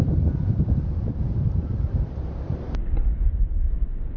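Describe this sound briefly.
Wind buffeting the camera microphone: a loud, low rumbling noise with no clear tones.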